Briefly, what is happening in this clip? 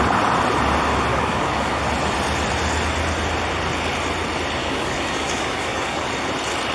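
Taiwan Railways R139 diesel locomotive hauling a train of electric multiple-unit cars approaches and passes.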